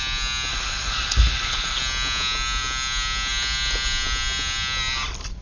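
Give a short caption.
Small handheld battery-powered (AA) camping shower pump running steadily with a whine as it pumps water out through its shower head.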